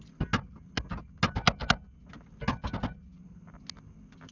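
Hammer striking a hand impact driver set in a rusted door hinge screw of a 1974 VW Super Beetle: a series of sharp metallic hits in irregular clusters. Each blow drives the bit in and twists it to break the screw loose.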